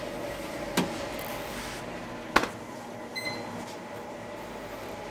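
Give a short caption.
Bakery kitchen work sounds.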